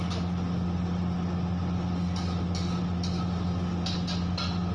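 A metal ladle clinks and scrapes against an iron wok several times in the second half, over a steady, loud low hum of running kitchen equipment.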